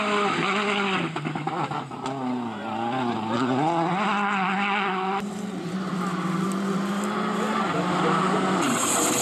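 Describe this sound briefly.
Rally cars on a loose gravel stage, engines revving hard and falling back again and again through gear changes and braking. The pitch climbs and drops many times as one car after another passes.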